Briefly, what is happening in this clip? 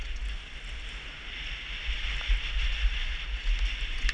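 Wind buffeting a helmet-mounted camera on a downhill mountain-bike run, with a low rumble and the hiss of tyres on dirt and gravel that swells and fades several times as the speed changes. Occasional sharp clatters come from the bike over bumps and stones.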